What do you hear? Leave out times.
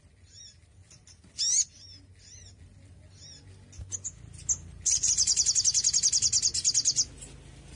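Male olive-backed sunbird calling in short, high chirps and sharp sweeping notes.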